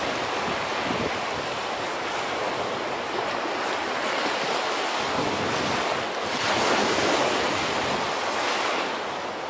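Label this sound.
lake waves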